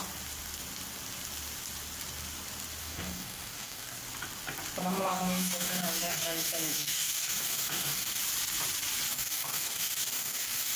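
Sliced onions and green capsicum sizzling in oil in a nonstick frying pan while a wooden spatula stirs and scrapes them. The sizzle gets louder about five seconds in.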